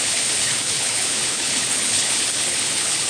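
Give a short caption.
Heavy rain pouring steadily through a tree's leaves onto a lawn and street: an even, unbroken hiss.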